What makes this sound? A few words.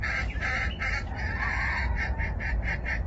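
bird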